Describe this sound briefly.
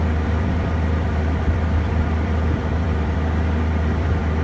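Case IH STX535 Quadtrac's diesel engine running steadily under load, heard inside the cab as a constant low drone, while the tractor pulls a 76-foot Bourgault 3320 air drill.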